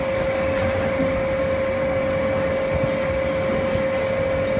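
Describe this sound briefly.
High-frequency induction brazing machine running while heating the bottom of a die-cast aluminium pot: a constant mid-pitched hum over a steady hiss.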